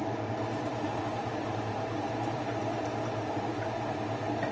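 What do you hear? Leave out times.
Steady mechanical hum of a running kitchen appliance or fan, even in level throughout, with no distinct splash or gurgle standing out above it.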